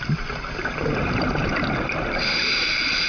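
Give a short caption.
Scuba diver breathing through a regulator underwater.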